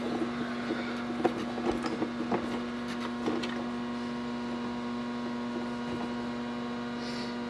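A steady hum made of several fixed tones, with scattered light clicks and knocks as the old drive belt is worked off the CVT clutch.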